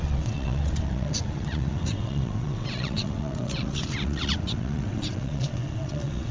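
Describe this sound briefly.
Small white finches chirping in a cage: many short, high, quickly falling chirps scattered irregularly. A steady low rumble runs underneath.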